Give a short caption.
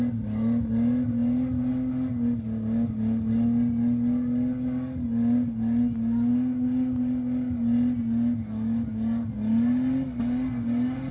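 Jeep engine revved hard and held high, wavering up and down, as it churns through deep mud.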